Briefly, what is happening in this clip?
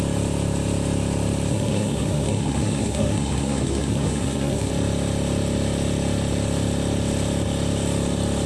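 Sail F 2.5 outboard motor, a small single-cylinder four-stroke clone of the Yamaha F 2.5, running steadily at an even pitch with the boat under way.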